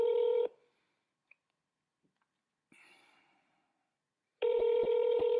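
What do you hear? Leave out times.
Telephone ringing tone of an unanswered call heard over a phone's speaker.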